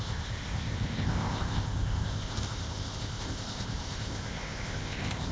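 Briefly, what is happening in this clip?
Steady low outdoor rumble, with a faint scraping as a concrete bull float slides back and forth over a freshly poured driveway slab.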